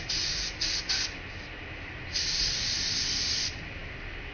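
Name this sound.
spray gun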